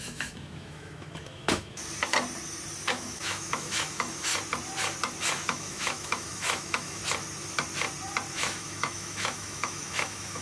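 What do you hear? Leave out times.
A few knocks of roti dough being rolled on a wooden board.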